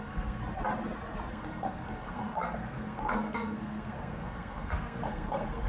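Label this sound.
mouse clicks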